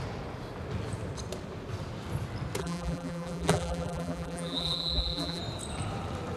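A handball bouncing and being caught and thrown on a sports hall floor: a few sharp, irregularly spaced slaps and bounces that echo in the hall, the loudest about three and a half seconds in. A brief high, steady tone lasts about a second, shortly after the middle.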